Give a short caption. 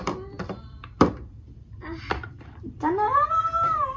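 Small plastic toy figures and playset pieces tapping and knocking on a play table, a string of sharp clicks.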